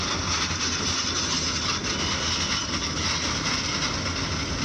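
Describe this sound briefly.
Heavy truck trailer rolling slowly along the road on a flattened tyre, giving a steady, loud rumble.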